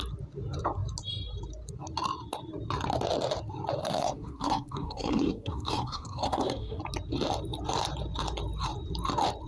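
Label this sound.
chewing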